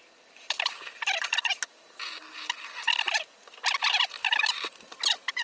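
Bursts of squeaky, wet rubbing, each lasting about a second, starting about half a second in and repeating several times.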